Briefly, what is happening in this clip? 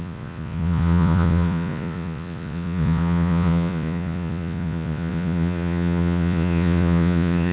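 Engines of two four-wheel-drives, a Mitsubishi Pajero and a Nissan Navara ute, running as they drive slowly at low speed over rough dirt and grass.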